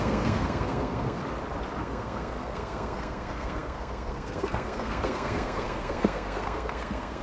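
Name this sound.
waves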